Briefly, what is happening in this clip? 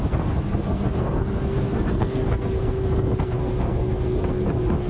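Motorboat under way, its engine running steadily beneath heavy wind buffeting on the microphone and water rushing past the hull.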